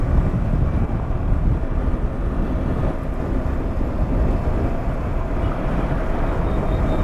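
Steady wind rush and road noise from a moving vehicle: a loud, unbroken low rumble.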